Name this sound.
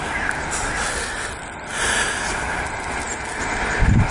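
train horn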